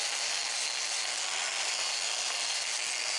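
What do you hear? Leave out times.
Angle grinder with a knotted wire wheel running steadily against a steel fillet weld, a constant motor whine over a harsh scrubbing hiss, brushing slag and spatter off a fresh 7018 stick weld.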